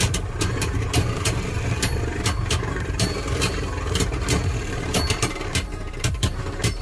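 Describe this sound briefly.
Two Beyblade Burst spinning tops whirring on a plastic stadium floor, clacking sharply against each other many times.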